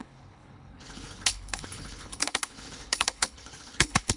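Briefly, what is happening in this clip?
6 mm BBs from an airsoft carbine striking a paper target on a wooden pallet.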